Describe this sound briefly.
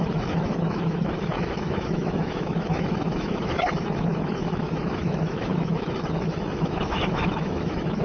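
An engine on the boat running steadily: a constant low hum with noise over it, with a few faint ticks.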